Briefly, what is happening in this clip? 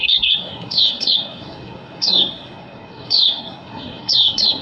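Kecial kuning (Lombok yellow white-eye) calling.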